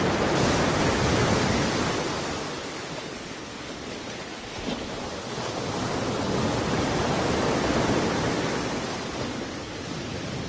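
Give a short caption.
Ocean surf washing up the shore.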